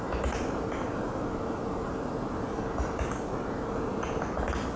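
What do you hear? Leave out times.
Irregular key presses on a laptop keyboard: about a dozen faint clicks in small clusters.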